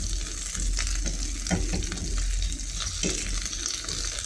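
Panko-crumbed chicken nuggets sizzling steadily in hot oil in a frying pan, with a few light clicks of a utensil against the pan as they are turned.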